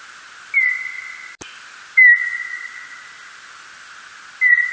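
Calls of a birdlike noctule bat, made audible: three whistle-like chirps at about the same pitch. Each starts sharply with a slight downward slide, then holds and fades over about a second. The second chirp is the loudest, and a brief click comes between the first two, over a steady hiss.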